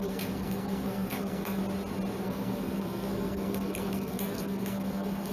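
Scissors trimming excess upholstery fabric in little bits: scattered short, crisp snips, over a steady low hum.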